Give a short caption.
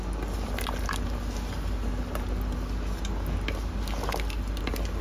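A few scattered light clicks and taps of cookware being handled, over a steady low hum.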